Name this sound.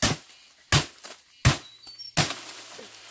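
tool strikes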